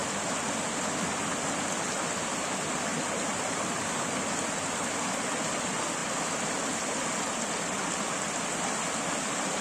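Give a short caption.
Shallow rocky stream running over small rapids, a steady rush of water with no change.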